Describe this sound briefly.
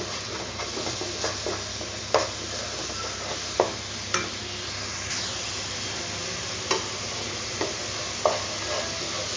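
Ground shallot, garlic, ginger and dried-chilli paste sizzling in oil in a kadai. It is stirred with a wooden spatula that scrapes and knocks against the pan at irregular moments, about a dozen sharp taps in all. This is the stage where the paste is fried until its raw smell is gone.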